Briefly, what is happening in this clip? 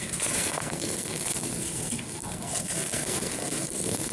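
Dry, dusty red-dirt bars crumbled and crushed by hand over loose red dirt: a steady gritty crackling made of many small sharp crunches as the dirt breaks and falls.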